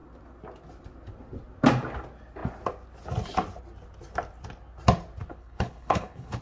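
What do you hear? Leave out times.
Disposable aluminium foil pan crinkling and rustling as gloved hands pack seasoning and vegetables around a whole fish, with irregular crackles, scrapes and a few sharper knocks against the foil.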